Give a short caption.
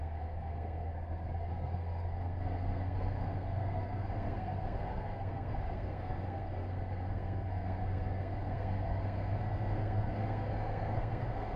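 Yamaha FJR1300 sport-touring motorcycle heard from a bike-mounted camera while riding at steady speed: a continuous engine hum mixed with wind and road noise, its pitch rising gently a few times as the bike accelerates.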